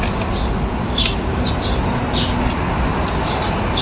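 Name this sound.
bird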